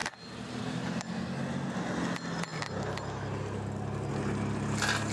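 Bicycle rolling along a paved trail, heard from a handlebar-mounted camera: steady tyre and wind noise with a low hum and a few sharp rattling clicks in the middle, cutting off abruptly near the end.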